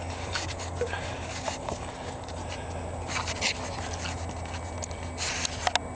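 An animal caught in a cable restraint, rustling and moving about, with two sharp clicks about six seconds in.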